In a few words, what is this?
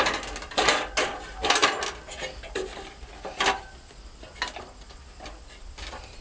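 ladder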